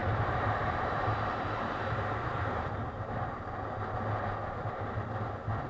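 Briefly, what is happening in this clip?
Motorcycle engine heard from a helmet chin-mounted camera, with wind rushing over the microphone as the bike picks up speed.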